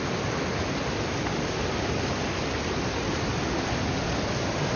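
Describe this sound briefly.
Fast mountain river running over boulders and rapids: a steady rush of white water.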